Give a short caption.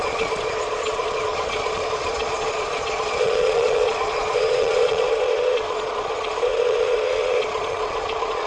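Toy RC dump trucks running.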